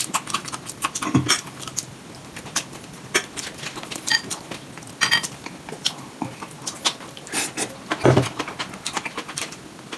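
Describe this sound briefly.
A person chewing and eating at close range: many small wet mouth clicks and soft crunches throughout.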